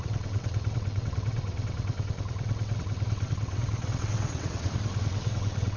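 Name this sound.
motorcycle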